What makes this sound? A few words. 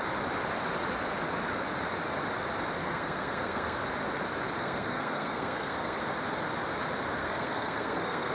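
rushing water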